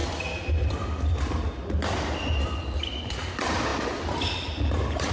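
Badminton rally in a large sports hall: about three sharp racket strikes on the shuttlecock, a second or more apart, with short squeaks of shoes on the court floor and dull footstep thuds between them.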